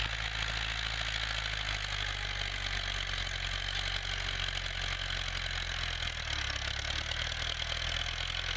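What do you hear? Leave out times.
International B-250's four-cylinder diesel engine running steadily under load as the tractor pulls a two-furrow reversible plough through the ground.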